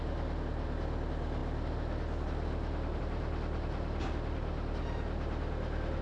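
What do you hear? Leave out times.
Farm loader's engine idling steadily, a constant low drone, with a faint click or two.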